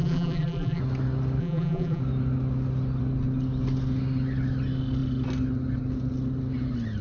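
Bow-mounted electric trolling motor on a fishing kayak running with a steady hum. It winds down in pitch and stops about six and a half seconds in.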